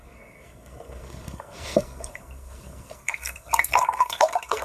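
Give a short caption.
Milk drink being handled and poured.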